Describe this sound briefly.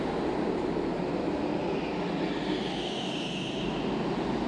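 Several go-karts running laps of an indoor track, a continuous drone that swells and eases as karts pass.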